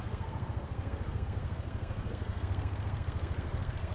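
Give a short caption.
Steady low rumble of a motor vehicle's engine running close by.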